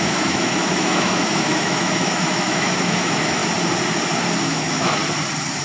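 Truck engine running steadily, a continuous low drone over a background hiss.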